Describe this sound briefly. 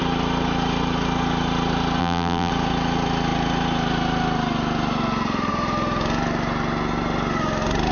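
Small gas engine of a PermaGreen ride-on spreader-sprayer running steadily.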